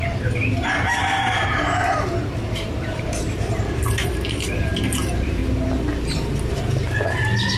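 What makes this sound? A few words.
rooster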